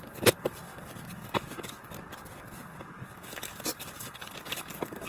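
Scattered light clicks and knocks, the loudest about half a second in, over a faint steady hiss: small handling noises from someone working in a car's open engine bay.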